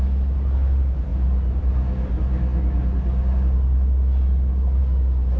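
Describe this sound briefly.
Vaporetto (Venetian water bus) diesel engine running underway, a steady low drone that holds level throughout.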